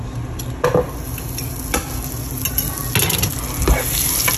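Sliced chicken sausage going into a hot pan of butter and oil, frying with a sizzle that builds and grows louder from about three and a half seconds in. About six sharp knocks of pieces or a utensil against the pan land through it.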